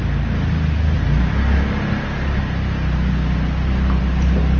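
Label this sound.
dishes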